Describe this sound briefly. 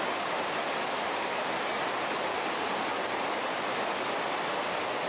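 Steady, even rushing noise of falling water, without breaks or changes.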